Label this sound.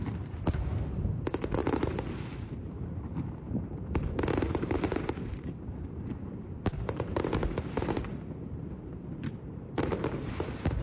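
fireworks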